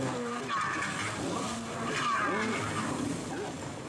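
Stand-up jet ski engine revving in repeated surges while the craft flips and spins, with water spray hissing and splashing.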